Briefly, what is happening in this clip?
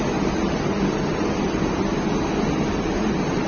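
Steady, unchanging drone of ship's engine-room machinery.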